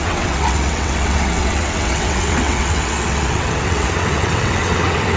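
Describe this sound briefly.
Diesel engine of a CAT tracked hydraulic excavator running steadily while the bucket works crushed-stone gravel.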